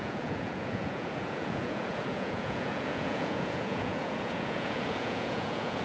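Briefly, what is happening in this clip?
Pacific Ocean surf breaking on a sandy beach.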